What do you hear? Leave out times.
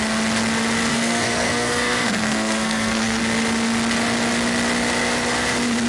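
The Gibson V8 of an LMP2 race prototype, heard onboard, runs at moderate, fairly low revs. Its note rises gently and steps down several times at gear changes, over a steady high-pitched whine.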